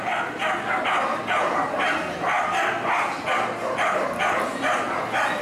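A schnauzer barking steadily and rhythmically, about three barks a second.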